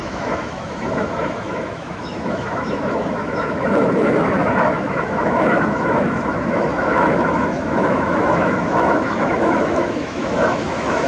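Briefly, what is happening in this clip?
JF-17 Thunder fighter jet's single RD-93 turbofan engine roaring as the jet flies a display pass overhead.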